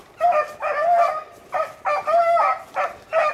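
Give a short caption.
Beagles baying, giving tongue in quick, repeated barks as they run a rabbit's scent trail.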